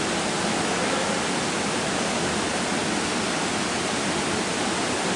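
Steady rushing ambience of an indoor competition swimming pool hall, an even noise like running water at a constant level.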